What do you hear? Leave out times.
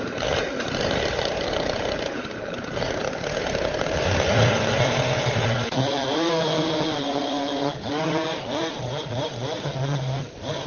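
Two-stroke Husqvarna chainsaw at high revs, cutting through a thick hardwood slab. Its engine pitch wavers up and down as the chain bites.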